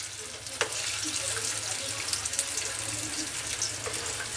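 Masala-coated broccoli florets sizzling steadily as they deep-fry in hot oil in a frying pan, with small crackles. A perforated metal spoon clinks against the pan about a second in and again near the end as the pieces are turned.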